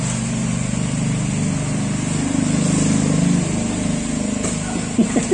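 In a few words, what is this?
vehicle engine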